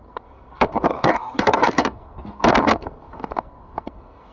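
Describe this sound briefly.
A rusty steel barrier section clanking and scraping against concrete as it is handled and moved, in several bursts of sharp metallic knocks.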